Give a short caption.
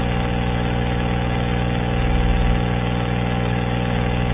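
Steady hum made of many even, unchanging tones.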